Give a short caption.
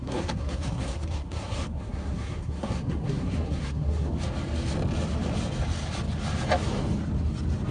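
Cloth shop towel rubbing and scraping against a plastic oil funnel and engine cover while motor oil pours from a jug into the funnel.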